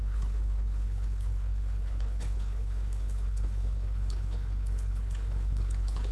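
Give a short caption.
Scattered clicks and keystrokes on a computer keyboard and mouse, a few at a time with gaps between, over a steady low hum.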